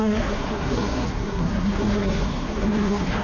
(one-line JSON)
{"title": "Friedhof Columbiadamm, Berlin - bee hive", "date": "2019-06-20 14:00:00", "description": "(Sony PCM D50, DPA4060)", "latitude": "52.48", "longitude": "13.41", "altitude": "50", "timezone": "Europe/Berlin"}